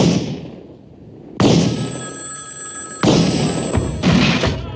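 Four Magnum revolver shots fired at target practice, each a sharp crack with a ringing room echo, spaced a second or so apart. A telephone bell rings between the second and third shots.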